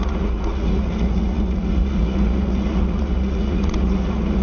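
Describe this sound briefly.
Car driving at a steady speed, heard from inside the cabin through a dashboard camera: a steady engine drone over road and tyre rumble, with a few light clicks.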